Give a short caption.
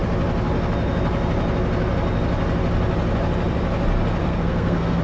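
Kenworth W900L semi truck's diesel engine droning steadily under way, with tyre and road noise, heard inside the cab.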